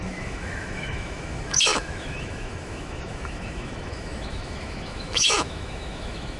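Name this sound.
black stork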